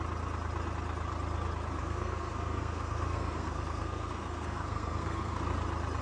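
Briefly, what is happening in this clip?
Swaraj 855 tractor's three-cylinder diesel engine running steadily under way, heard from the driver's seat, with a deep, even engine note throughout.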